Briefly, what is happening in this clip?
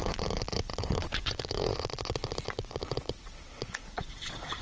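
Close rustling, knocking and rumble right at a body-worn microphone as the angler handles the rod and reel in a kayak.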